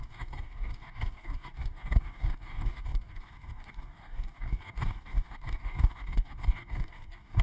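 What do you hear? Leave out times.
A runner's footfalls on a dirt trail, going downhill: a quick, steady series of low thumps, one with each stride, the camera jolting with them.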